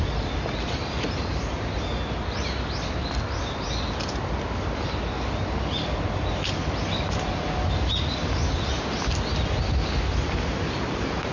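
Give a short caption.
Small birds chirping here and there over a steady outdoor background hiss.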